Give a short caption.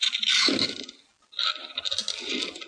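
Dried mung beans rattling and crunching inside the silicone ear of a binaural microphone as they are stirred with a stick, in many short, irregular bursts with brief gaps between.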